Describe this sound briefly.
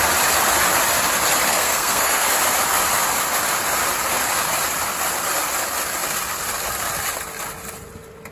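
A load of scallops pouring off a tipped truck bed into a steel wire-mesh basket: a dense, continuous rattling clatter of shells on shells and on the wire.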